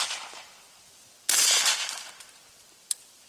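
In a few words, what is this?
rifle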